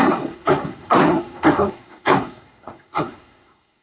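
A baby monkey sucking eagerly at a milk bottle's nipple: a run of about seven short wet sucking sounds, roughly two a second, each fading quickly.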